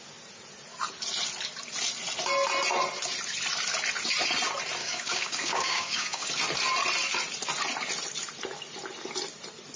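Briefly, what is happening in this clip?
Bitter gourds being rinsed by hand in a stainless steel bowl of water: splashing and sloshing, with the steel bowl clanking and ringing.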